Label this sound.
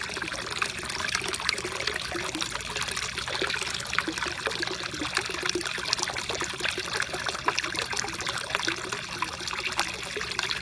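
water trickle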